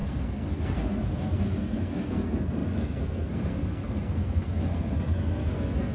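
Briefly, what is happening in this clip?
Freight train cars rolling past close by: steady rumble of steel wheels on the rails.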